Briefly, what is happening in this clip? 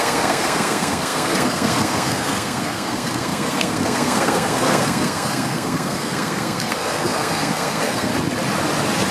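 Sea waves breaking and washing over coastal rocks.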